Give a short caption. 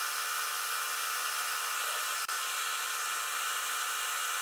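Atlas metal lathe running steadily, its motor and gear train giving a high, even whine as a part spins between centers and is turned concentric.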